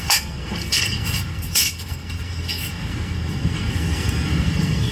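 A vehicle engine running with a steady low rumble that grows louder toward the end, with four or five sharp metallic knocks in the first two or three seconds.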